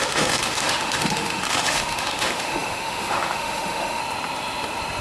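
Cut carrots and red potatoes being dumped from a plastic bag into a cast-iron Dutch oven: a quick patter of small knocks and rustles over the first two seconds or so, then fainter rustling.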